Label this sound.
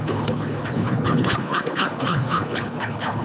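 duck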